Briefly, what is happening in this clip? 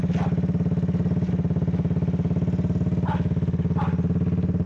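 A loud, steady engine drone at one unchanging pitch, like a small motorcycle-type engine running.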